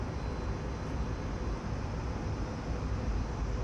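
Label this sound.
background noise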